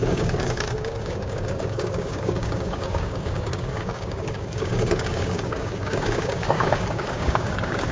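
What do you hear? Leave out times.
Golf cart driving along a gravel path, a steady rumble of its motor and tyres.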